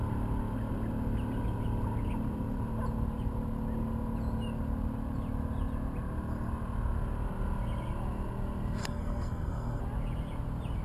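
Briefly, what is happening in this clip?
Mercury-powered speedboat engine running at a distance as a steady low drone.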